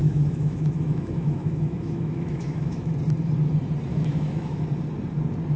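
A car heard from inside its cabin while driving: the engine and tyres make a steady low hum over a rumble of road noise.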